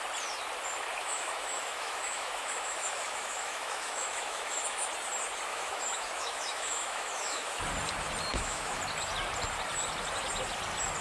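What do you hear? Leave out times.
Steady rush of a mountain river.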